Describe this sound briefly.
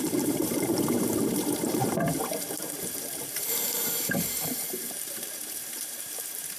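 Scuba diver's regulator exhaust bubbling underwater.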